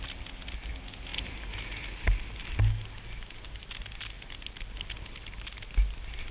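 Snowboard sliding over snow with a fine scraping crackle over a low wind rumble on the microphone. Sharp knocks come about two seconds in, again half a second later, and once more near the end.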